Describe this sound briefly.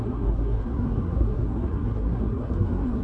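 Car cabin noise picked up by a windscreen dash cam while driving: steady engine and tyre drone with a constant low hum and no distinct events.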